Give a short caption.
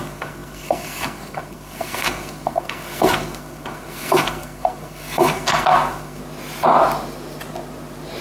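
A kitchen knife cutting a slab of white chocolate on a wooden cutting board.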